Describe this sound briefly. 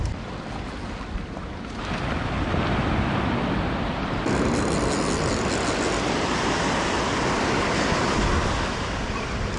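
Small surf waves breaking and washing up a shallow beach, with wind rumbling on the microphone; the noise shifts abruptly a few times.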